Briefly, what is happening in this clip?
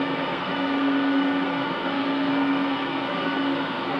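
Cisco Catalyst 5509 switch chassis running during boot.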